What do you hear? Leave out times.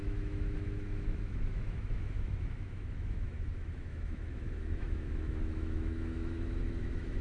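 Motorcycle engine heard from inside the rider's helmet over a steady low wind and road rumble.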